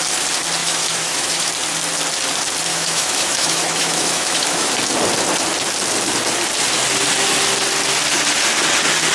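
Heavy rain pouring down steadily, growing louder near the end.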